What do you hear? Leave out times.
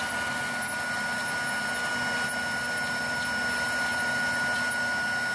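CNC router spindle running with a steady high whine while its bit carves a relief into a wooden block, over a steady hiss of cutting.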